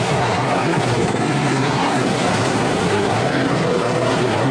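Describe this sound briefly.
Several IMCA Modified dirt-track race cars' V8 engines running hard at once, their pitch rising and falling as the cars power down the straights and lift for the turns.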